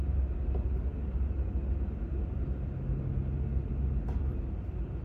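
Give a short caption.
Oracal 813 vinyl stencil mask being peeled off a carved, painted wooden sign.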